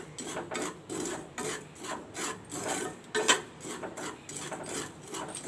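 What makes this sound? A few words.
spatula stirring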